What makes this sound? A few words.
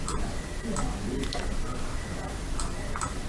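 computer mouse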